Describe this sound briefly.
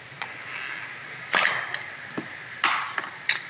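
Hands handling a hard plastic toy capsule pulled from foam beads: scattered sharp plastic clicks and taps.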